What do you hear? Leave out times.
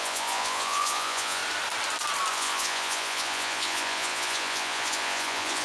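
Torrential rain in a cloudburst, a steady dense hiss with close drops ticking sharply.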